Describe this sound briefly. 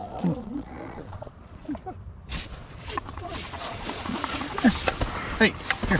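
Rustling and a run of sharp clicks and knocks as gear is handled in a fabric hunting blind, with a hand on the PBBA air shotgun and its braided air hose.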